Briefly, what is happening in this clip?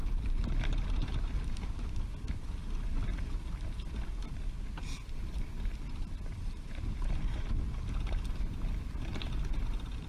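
Wind rumbling and buffeting on the microphone of a moving bicycle, rising and falling in strength.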